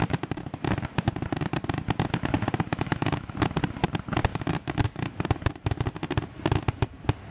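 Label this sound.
fireworks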